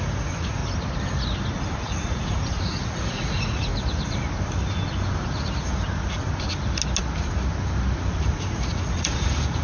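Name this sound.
foam gun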